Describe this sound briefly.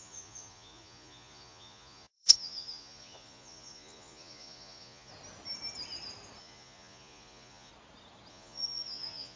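Several small songbirds chirping and singing, with short high, often falling notes and trills over a steady outdoor background hiss.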